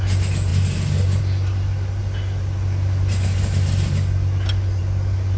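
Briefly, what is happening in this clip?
A steady low engine hum from a running engine, under light metallic clicks from hand tools on the valve gear of an open diesel cylinder head.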